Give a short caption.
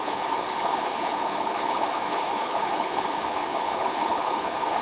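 Hoover Optima OPH714D washing machine taking in water through its inlet valve.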